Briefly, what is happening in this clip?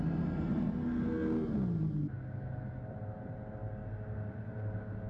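Racing jet boat engines.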